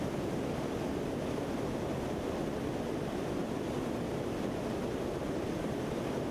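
Steady in-flight noise heard from aboard a Lockheed C-130 Hercules, its four turboprop engines and the rush of air blending into one even, deep rushing sound that does not change.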